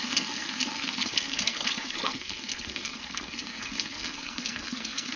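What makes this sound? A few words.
water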